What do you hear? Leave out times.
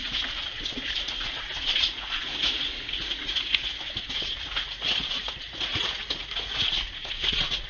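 A continuous high-pitched insect chorus that pulses slightly, over footsteps scuffing on a leaf-strewn stone path.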